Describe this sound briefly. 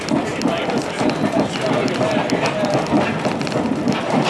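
Running noise of a passenger train heard from inside a moving coach: the wheels rumble steadily on the track, with frequent irregular clicks from the rails.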